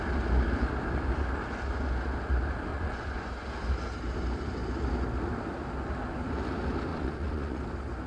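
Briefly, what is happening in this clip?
Kawasaki Versys 650's parallel-twin engine running at road speed, with a low rumble mixed with wind and tyre noise.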